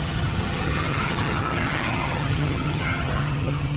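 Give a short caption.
Motor vehicle passing by.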